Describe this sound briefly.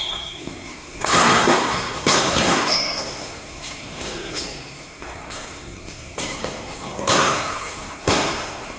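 Badminton rally: sharp cracks of rackets striking the shuttlecock, about eight or nine at uneven intervals, each trailing off in the hall's echo, with brief high squeaks of shoes on the court between them.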